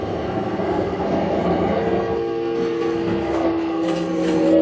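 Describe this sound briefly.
Kintetsu electric train's motors and wheels as it pulls away and gathers speed, heard from the driver's cab: a whine of several tones rising slowly in pitch.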